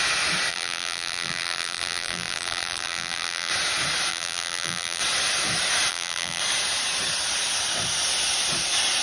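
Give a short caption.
Steam locomotives R766 and 5917, running double-headed, hiss steadily as they vent steam from the leading engine's cylinder cocks.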